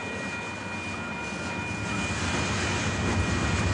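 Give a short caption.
Union Pacific freight train's covered hopper cars rolling past.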